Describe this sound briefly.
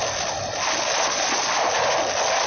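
Steady rushing wind noise on the microphone of a phone carried on a moving motorbike, mixed with the bike's road noise.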